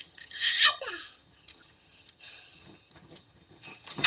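A toddler squealing and laughing, with one loud high squeal sliding down in pitch about a second in, then a thump near the end as he jumps in the crib.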